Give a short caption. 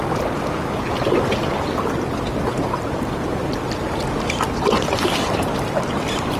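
Steady water noise of the sea at a harbour shore, with a few small clicks here and there.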